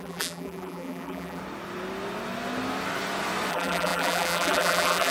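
A single click, then a small 12-volt cooling fan mounted inside a mini fridge spinning up, its whir rising steadily in pitch and loudness, over a steady low hum.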